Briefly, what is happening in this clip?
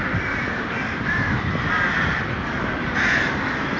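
A large flock of crows cawing, many short calls overlapping continuously.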